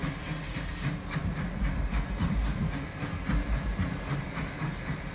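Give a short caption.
Sierra Railway No. 3, a 4-6-0 steam locomotive, approaching with its train: a low rumble with clatter of wheels over the rails, growing louder as it nears.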